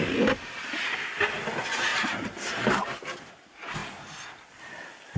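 A thin wooden board being handled against a wooden cabinet front and pulled away: scraping and rubbing with a few light knocks.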